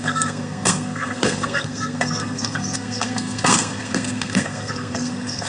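A basketball bouncing on a concrete driveway and hitting the hoop in sharp knocks, about five of them, the loudest just after half a second in. A steady low hum and faint bird chirps run underneath.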